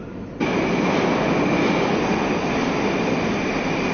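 Metro train running alongside a station platform: a loud, steady rush of wheel and running noise with a thin, steady high whine, starting suddenly about half a second in.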